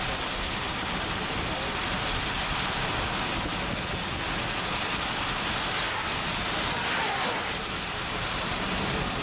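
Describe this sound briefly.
Steady rushing wind-and-rain noise in a thunderstorm.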